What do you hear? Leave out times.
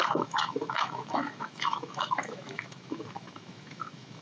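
People eating instant noodles: chewing and slurping, with short irregular clicks of spoons and forks against plastic bowls.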